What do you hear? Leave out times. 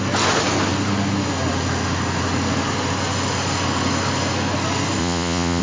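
Long-reach demolition excavator's diesel engine running steadily under load as its jaw works the top of a brick building.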